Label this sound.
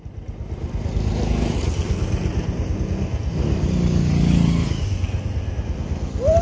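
motorcycle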